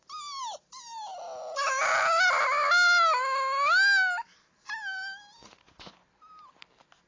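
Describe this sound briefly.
White wolf pup howling: a run of short falling whimpers.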